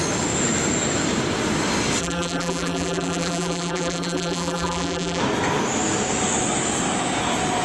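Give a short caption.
Rio Metro train running through the underground station: a steady rumble with thin, high wheel squeals that come and go.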